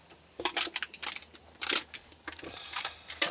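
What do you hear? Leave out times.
Scattered clicks, knocks and rustles of someone climbing into a truck cab across the seat.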